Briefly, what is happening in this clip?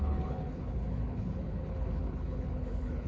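Interior noise of a 2001 Mercedes-Benz O405NH bus under way: the rear diesel engine and drivetrain make a steady low rumble.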